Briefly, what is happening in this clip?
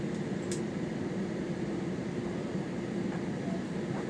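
Steady cabin hum of a jet airliner taxiing with its engines running, heard from inside the cabin, with two light clicks.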